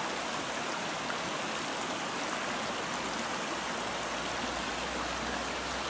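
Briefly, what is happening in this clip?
Elwha River rushing over rapids: a steady hiss of fast-moving water.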